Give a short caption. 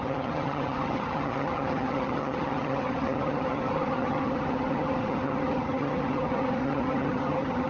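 Hokuso 7500 series electric commuter train running, heard from inside the car: a steady rumble carrying two held tones.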